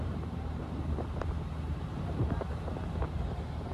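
Fishing trawler's inboard diesel engine running steadily underway, a low drone, with wind buffeting the microphone and a few light knocks.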